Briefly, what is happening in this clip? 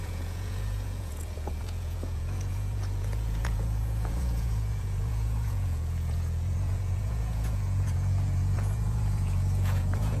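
2025 Ford Bronco Sport's engine running at low revs as the SUV crawls slowly over rocks, with scattered sharp knocks and crunches of tyres on stone.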